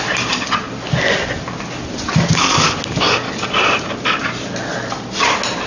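A puppy panting and scuffling as it plays with a rubber ball toy on a hard floor, with a few knocks and scrapes, the loudest about two seconds in and another about five seconds in.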